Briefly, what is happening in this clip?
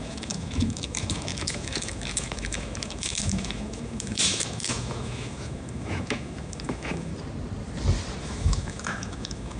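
A small dog chewing raw cabbage leaves: faint, irregular crisp crunches and tearing.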